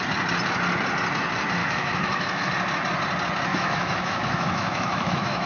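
A truck engine idling steadily, with a low even hum under a broad steady hiss.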